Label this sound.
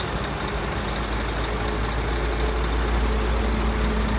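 truck engine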